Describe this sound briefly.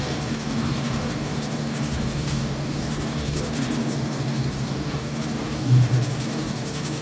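Red coloured pencil scratching softly on paper as a drawing is coloured in, over a low steady hum.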